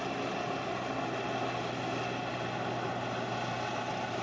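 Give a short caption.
Self-propelled forage harvester running at full work, chopping maize with a 10-row corn header: a loud, steady machine drone with hum tones from engine and chopper.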